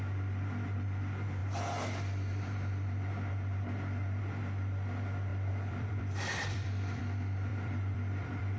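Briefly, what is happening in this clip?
Pulp-moulding coffee cup tray machine running with a loud steady hum.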